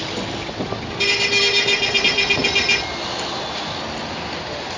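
Steady road traffic noise. From about a second in, a shrill, fluttering, horn-like tone sounds for about two seconds.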